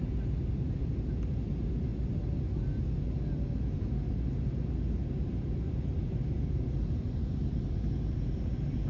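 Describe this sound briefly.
Steady low rumble of an Airbus A321's engines and rushing air, heard inside the passenger cabin in flight.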